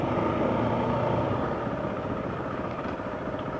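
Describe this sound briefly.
Motorcycle engine running under throttle while riding a dirt trail, heard from on the bike.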